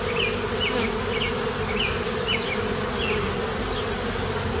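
Honey bees buzzing in a steady hum around an opened hive while its frames are being inspected. Short high chirps sound faintly in the background during the first few seconds.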